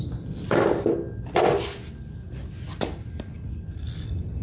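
Two sharp clanks with a brief ring, just under a second apart, then a lighter click: hand tools or bolts being handled and set down while the bike is taken apart.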